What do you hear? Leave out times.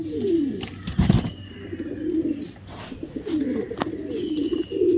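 Domestic pigeons cooing continuously, with low wavering coos overlapping one another.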